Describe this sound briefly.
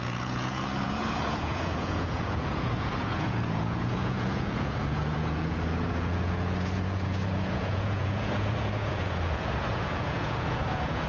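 Road traffic around a cyclist: nearby motorbike and car engines idling and pulling away, their pitch rising several times over a steady rush of traffic noise.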